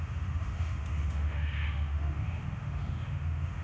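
Steady low rumble of an electric fan's air buffeting the microphone, with one short high-pitched chirp, rising then falling, about halfway through.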